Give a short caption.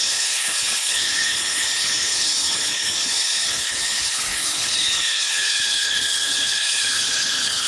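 Handheld electric polisher running continuously with its pad pressed on car windscreen glass, working polishing compound to remove deep scratches. The steady motor whine sags in pitch and recovers a few times through the run.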